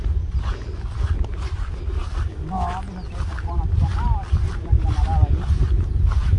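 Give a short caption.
Footsteps swishing through grass and low weeds as a person walks, with wind rumbling on the microphone.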